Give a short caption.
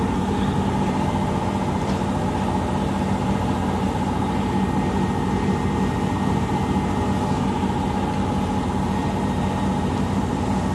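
Empty front-loading washing machine running a quick-wash cycle.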